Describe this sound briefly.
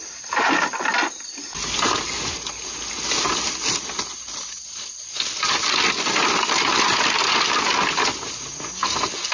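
Green bamboo poles knocking and clattering against each other as they are gathered and bundled, with dry bamboo leaves and grass rustling. The handling comes in loud bouts.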